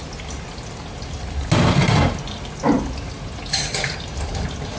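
Sliced onions frying in oil in a wok, a steady sizzle while they soften. A few sharp knocks cut across it, the loudest about two seconds in and smaller ones about three and four seconds in.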